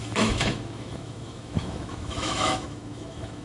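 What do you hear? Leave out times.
Tortillas being laid over plastic microwave taco shell forms: soft rubbing and scraping.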